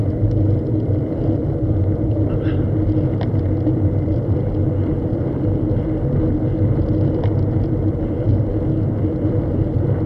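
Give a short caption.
Steady motor hum and road rumble of a vehicle travelling at an even speed along a paved road, its pitch holding level throughout.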